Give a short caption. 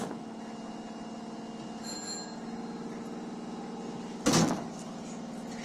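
Subway train heard from the cab: a steady electrical hum.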